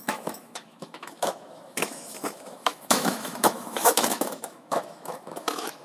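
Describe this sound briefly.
Skateboards on concrete: wheels rolling over the pavement, with many sharp clacks of boards popping, landing and slapping down throughout.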